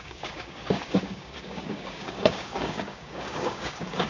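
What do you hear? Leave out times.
Plastic wrapping and cardboard boxes rustling and crinkling as toy robots are unpacked, with scattered sharp clicks and knocks from handling.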